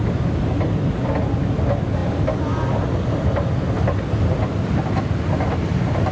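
Steady low rumble and hum of an underground metro station heard while riding a descending escalator, with faint light clicks scattered through it.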